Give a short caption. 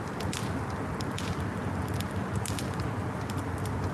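Wood fire burning damp firewood in a steel burn barrel, giving off scattered, irregular sharp pops and crackles over a faint steady rush.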